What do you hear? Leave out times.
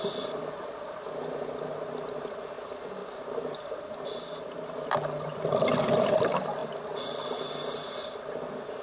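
Scuba diver breathing through a regulator underwater: a thin hiss of each inhalation.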